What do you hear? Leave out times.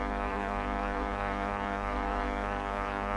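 Steady electrical buzzing hum from the sound system, with many even tones and no change in pitch or level.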